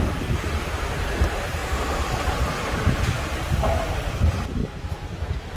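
Low rumble of wind buffeting a handheld phone's microphone, with irregular bumps from the phone being handled while walking.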